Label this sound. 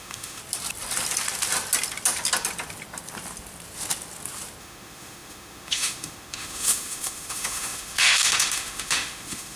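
hatchet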